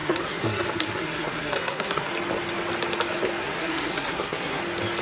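A person drinking from a large thin plastic water bottle: faint crackles and clicks of the plastic flexing, with a couple of soft swallows about half a second in. A faint steady hum runs underneath.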